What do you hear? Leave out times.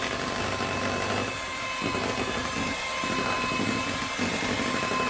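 Philips electric hand mixer running, its beaters churning through thick cake batter with a steady motor whine.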